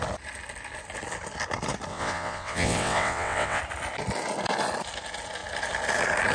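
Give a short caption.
Plastic wheels of a toy Thomas train engine, pushed by hand, rolling over a rough concrete wall top: a continuous grinding rattle.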